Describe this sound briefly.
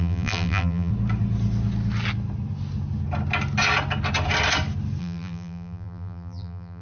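Steel carriage bolts clicking and rattling against a steel bed-rail frame as they are handled and fitted into drilled holes, in two clusters of short metallic clicks.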